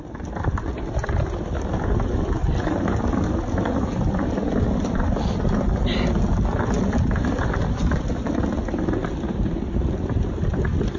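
Rainy street sound on wet brick paving: a wheeled suitcase rumbling and knocking over the bricks, with rain and wind buffeting the phone microphone. A short high squeak comes about halfway through.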